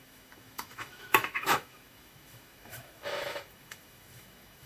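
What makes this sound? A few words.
tool handling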